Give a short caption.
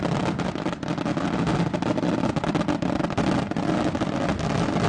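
Daytime display fireworks going off in an unbroken rapid barrage.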